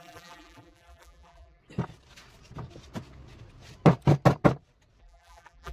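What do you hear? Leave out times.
Electric handheld router winding down after being switched off.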